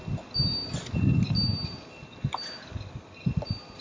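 Pages of a paper colouring book being turned and handled, with a few soft knocks, while faint high ringing tones come and go in the background.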